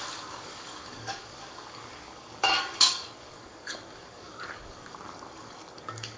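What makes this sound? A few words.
cooking pan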